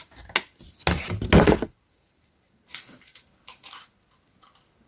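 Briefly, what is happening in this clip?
Handling noise as a white card and fishing tackle are moved about on a tabletop: three stretches of rustling and scraping.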